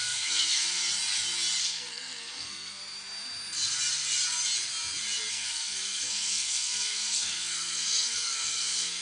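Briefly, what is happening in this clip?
Handheld electric angle grinder grinding down MIG welds on galvanized hollow steel tube: a steady, harsh grinding hiss over the motor's whine.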